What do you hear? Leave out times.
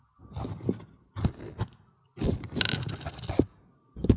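Dry mung beans rattling and crackling against the silicone ear of a binaural microphone as they are stirred and pushed around.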